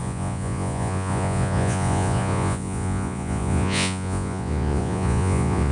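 A steady low engine-like drone with a single light click about four seconds in; the sound drops out for half a second near the end.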